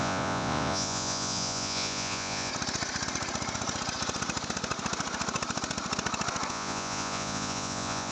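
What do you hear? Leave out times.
Large circular saw blade ripping lengthwise through a mahogany log, making a loud, continuous cutting noise that shifts in tone a few times as the cut goes on.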